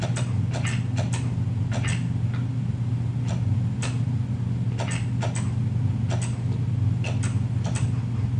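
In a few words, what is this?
computer mouse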